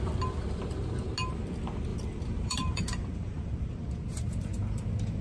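A metal spoon clinking a few times against a glass bowl while scooping out an oil seasoning mix, the sharpest clinks about one and a half and nearly three seconds in, each with a short ring.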